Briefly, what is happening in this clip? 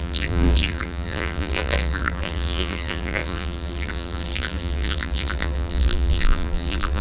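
Close-miked wet mouth sounds: quick tongue clicks, lip smacks and licking of wet fingertips, a dense irregular patter of small clicks, as used for ASMR spit painting.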